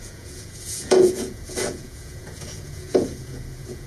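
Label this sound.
paper towel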